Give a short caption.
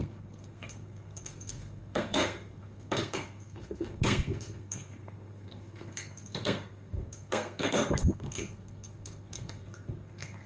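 A cat's paws and claws clattering on a slatted plastic roll-up bathtub cover: scattered sharp clicks and knocks.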